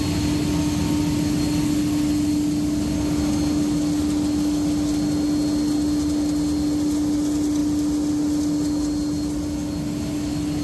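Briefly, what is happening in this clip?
Plastics extrusion line running in a factory workshop: a steady machine rush from motors and fans with a constant hum that drops out briefly a few times.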